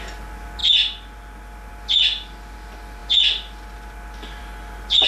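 A bird chirping: five short, high chirps about a second apart, over a faint steady hum.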